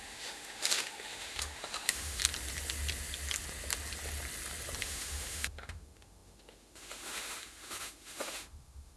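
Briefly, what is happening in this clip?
A dog crunching and chewing a dried pollack treat.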